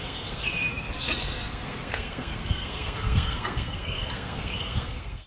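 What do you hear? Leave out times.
Birds calling.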